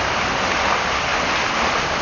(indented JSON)
{
  "title": "Bassin square Fleuriot de l'Angle",
  "date": "2011-03-26 14:11:00",
  "description": "Square Fleuriot de lAngle à Nantes ( 44 - France )\nBassin jet vertical",
  "latitude": "47.21",
  "longitude": "-1.56",
  "altitude": "15",
  "timezone": "Europe/Paris"
}